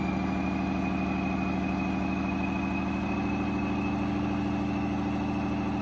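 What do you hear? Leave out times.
Volvo D12 12.1-litre inline-six diesel engine running on a stand. It idles.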